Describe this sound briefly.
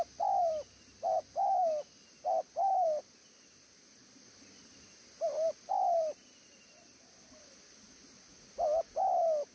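Spotted dove cooing.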